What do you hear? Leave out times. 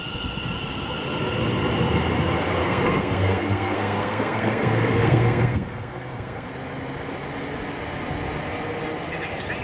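Greater Anglia Class 720 electric train with a steady high electric whine as it runs in and slows at the platform.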